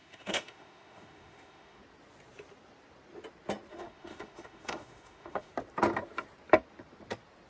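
Irregular clacks, knocks and rustling as folding metal camp furniture is handled, with the sharpest clack about six and a half seconds in.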